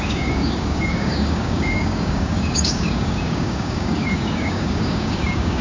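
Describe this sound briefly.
Birds singing.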